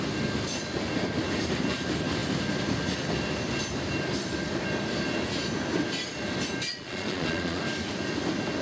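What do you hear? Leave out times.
Freight train of loaded tank cars rolling past: a steady rumble of steel wheels on rail with repeated clacks over the rail joints and a thin steady squeal.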